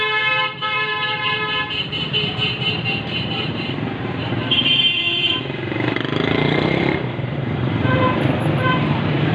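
Vehicle horns in busy street traffic: one horn held for about two seconds at the start, a shorter, higher-pitched horn blast about four and a half seconds in, and two quick beeps near the end, over the steady noise of motorcycles and other traffic.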